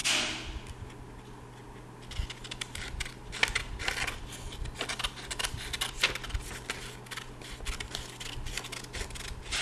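Scissors cutting through a sheet of paper, a long run of irregular snipping clicks that starts about two seconds in. The cut trims the extra strip off a folded rectangle to leave a square. A brief rustle of the paper being handled comes just before.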